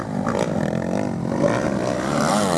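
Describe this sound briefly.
Motocross bike engines revving hard through a dirt corner, the pitch rising and falling again and again with the throttle as a bike passes close by.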